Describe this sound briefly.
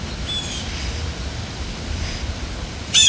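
Blue jays calling.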